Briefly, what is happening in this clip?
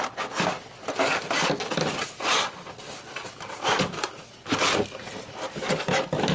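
Cardboard package inserts being handled and pushed into a cardboard box: irregular rustling with short knocks.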